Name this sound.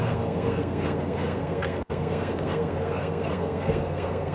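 steel wool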